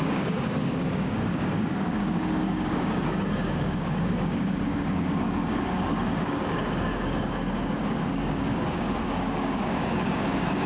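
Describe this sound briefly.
Grand Central class 180 diesel multiple unit coming into the station.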